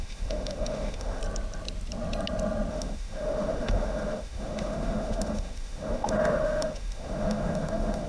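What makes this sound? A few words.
underwater ambience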